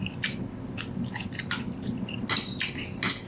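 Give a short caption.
Close-miked chewing of food, with irregular sharp wet mouth clicks and lip smacks.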